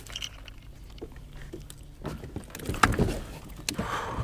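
A hooked largemouth bass being hauled out of the grass and flipped from the water up to a kayak: rustling and splashing with scattered knocks, loudest about three seconds in as the fish comes out.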